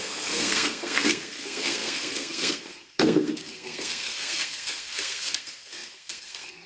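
Plastic packaging and bubble wrap crinkling and rustling as a long plastering spatula is pulled out of its wrapping, with a sudden thump about three seconds in.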